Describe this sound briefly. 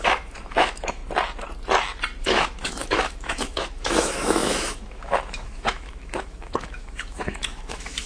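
Mukbang eating of enoki mushrooms in chili oil, picked up close by a clip-on microphone: a run of wet chewing and mouth clicks.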